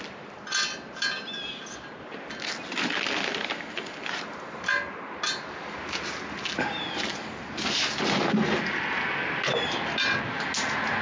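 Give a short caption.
Dry wood chips (a mix of mesquite, hickory, apple and maple) rustling and crackling as they are scooped by hand from crinkly bags into a smoker's metal chip-loader tube.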